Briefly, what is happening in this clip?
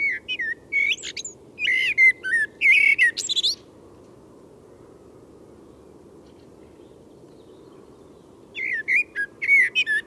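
Male common blackbird singing.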